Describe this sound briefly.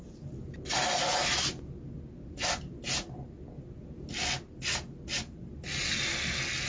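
Aerosol spray can hissing as it sprays the disassembled steel parts of a pen gun.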